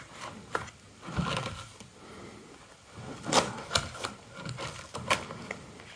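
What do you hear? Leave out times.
Plastic binder pages of baseball cards being turned and handled: faint rustling of the plastic sleeves with scattered light clicks and taps.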